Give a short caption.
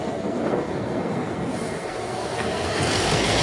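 Diesel-hauled freight train rolling slowly through a road crossing: the locomotive's engine running under irregular wheel knocks on the rails.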